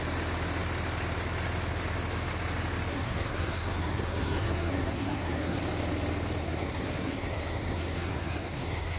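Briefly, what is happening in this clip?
Balwan tractor-driven thresher running at work, the tractor's diesel engine and the threshing drum making one constant low drone with a steady hiss above it.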